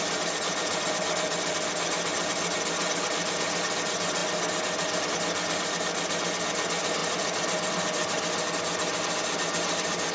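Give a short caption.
Thompson boring bar running and taking a dry (oilless) cut down an engine cylinder bore: a steady mechanical whir with a fine, very fast chatter and an even pitch, the bar feeding down at a set speed.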